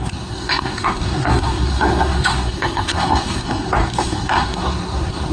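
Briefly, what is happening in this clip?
Glass and plastic condiment bottles being set down into clear plastic organiser bins.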